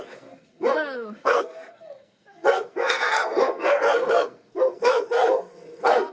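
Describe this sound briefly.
Dogs barking over and over in short bursts, a few of the calls sliding up and down in pitch.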